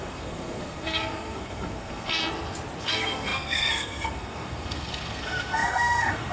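A rooster crowing and chickens clucking, several short calls in the first half, then a few curling high whistled calls near the end. Underneath is the low steady rumble of a diesel train approaching in the distance.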